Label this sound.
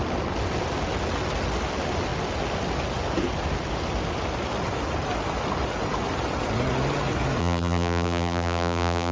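rain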